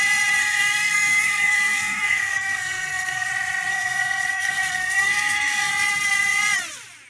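Airfun Exceed 2 toy quadcopter's small motors and propellers whining steadily. About seven seconds in, the motors cut and the whine glides down in pitch as the props spin down to a stop.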